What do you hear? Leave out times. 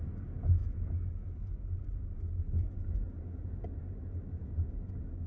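Car driving, heard from inside: a steady low rumble of engine and tyres on the road.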